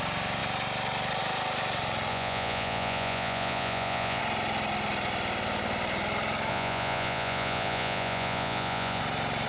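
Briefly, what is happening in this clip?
Allis-Chalmers B-12 garden tractor's 12 hp Briggs & Stratton engine running steadily as the tractor is driven.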